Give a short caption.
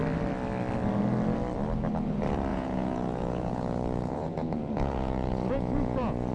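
Motorcycles in a group ride, the nearest being the rider's own Tiger, revved over and over.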